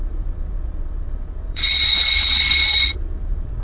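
Quiz countdown timer's time-up alert: a bright bell-like ringing tone lasting a little over a second, starting about two seconds in as the timer reaches zero. A low steady hum lies under it throughout.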